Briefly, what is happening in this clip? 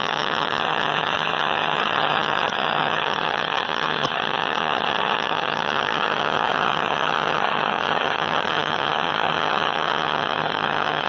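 Handheld gas torch flame burning with a steady, even hiss as it is played against a cement disk.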